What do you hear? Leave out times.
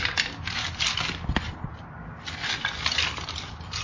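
Metal spring clamps being handled and pulled from their mesh packaging.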